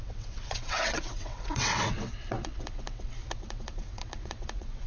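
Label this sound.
touchpad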